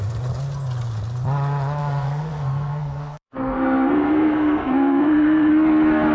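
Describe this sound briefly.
Rally cars passing one after another, each engine revving hard. The pitch climbs and drops repeatedly through gear changes and lifts, and the sound switches abruptly from one car to the next several times.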